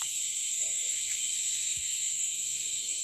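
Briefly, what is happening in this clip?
Steady high-pitched insect chorus droning without a break in tropical forest.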